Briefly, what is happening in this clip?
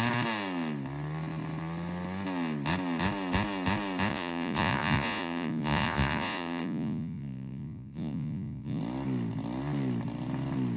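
Race-tuned Yamaha Jupiter Z four-stroke underbone engine with an open racing exhaust, revved on the stand in repeated throttle blips, its pitch rising and falling again and again.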